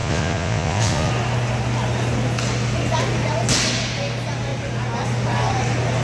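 Inline hockey play on a plastic-tile rink: sticks clacking on the puck, with one sharp, louder crack of stick or puck a little past halfway. A steady low hum runs underneath.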